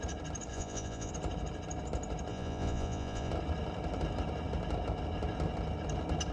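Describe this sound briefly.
Bench drill press running, its twist bit cutting into a metal block, with a steady mechanical drone and a high-pitched whine from the cut.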